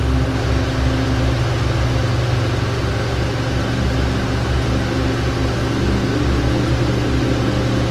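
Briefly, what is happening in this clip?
Steady low hum with hiss from a car engine idling, with no change in pitch or level.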